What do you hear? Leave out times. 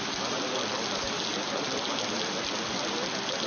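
Steady rain, an even hiss that keeps on without pause.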